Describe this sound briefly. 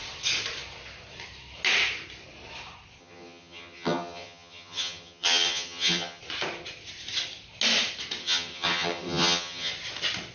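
Kitchen handling noises while lasagne is layered in a pot.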